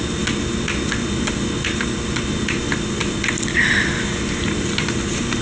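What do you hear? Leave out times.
Fingertips tapping on a newspaper page.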